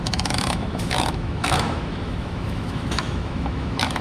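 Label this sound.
socket wrench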